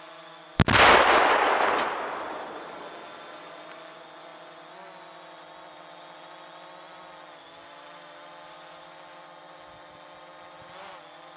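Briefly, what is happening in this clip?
Drone motors whining steadily in several even tones.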